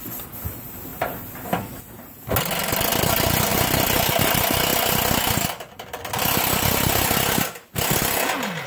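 Impact wrench hammering on a stuck frame bolt to break it loose, in three bursts: a long one of about three seconds, a shorter one, then a brief one near the end.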